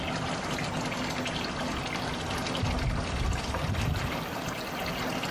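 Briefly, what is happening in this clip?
Water pouring steadily from a garden hose into a shallow galvanized steel stock tank, splashing on the metal bottom as the tank fills.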